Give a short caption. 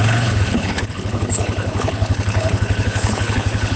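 Side-by-side UTV engine running as the vehicle drives along a rough dirt trail: a loud, steady low drone that dips briefly a couple of times.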